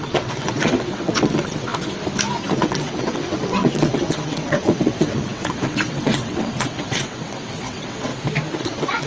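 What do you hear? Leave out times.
Eating by hand: fingers working rice and stir-fried water spinach on a glass plate, with chewing and mouth sounds as small scattered clicks.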